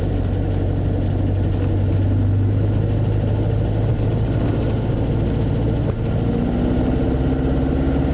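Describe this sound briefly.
Piston engine and propeller of a single-engine light plane running steadily, heard from inside the cockpit as the plane rolls along the runway.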